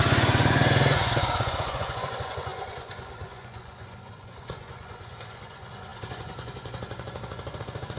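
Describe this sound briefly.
1936 Husqvarna 40SV's 350 cc side-valve engine kick-started and catching at once.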